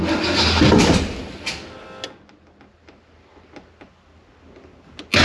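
Starter cranking a Ford engine twice, a couple of seconds each time, with the engine not catching; the owner takes it for ignition timing set 180 degrees out after the distributor went in off top dead center. Faint ticks between the two cranks.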